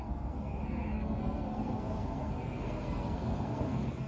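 Road traffic: a ute and a sedan driving past with engine hum and tyre noise over a steady low rumble. Short wavering bird calls come several times over the traffic.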